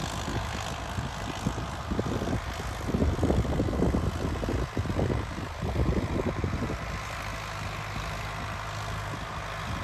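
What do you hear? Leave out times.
Mahindra Arjun 605 tractor's four-cylinder diesel engine running steadily under load while pulling a maize planter across a field.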